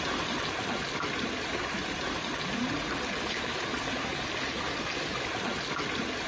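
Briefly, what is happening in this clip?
Steady trickling and running water in a garden pond, with occasional small gurgles.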